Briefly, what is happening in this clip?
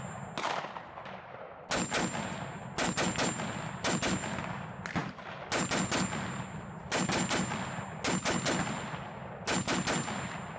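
Short-barrelled 5.56 AR-15 with a 7.5-inch barrel fired semi-automatically, unsuppressed.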